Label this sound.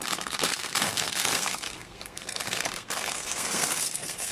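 plastic bag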